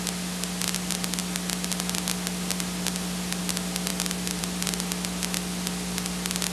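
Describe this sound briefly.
Steady hiss with an unbroken electrical hum and nothing else: the empty audio track of an old silent home-movie film transferred to video.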